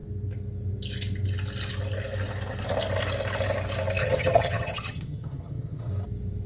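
Water poured into a vintage coffee maker for about four seconds, splashing, then fainter as it runs out through the leaking base in a thin stream into a stainless steel sink: the coffee maker does not hold water. A low steady hum lies underneath.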